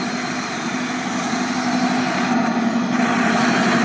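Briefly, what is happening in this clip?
A motor vehicle passing.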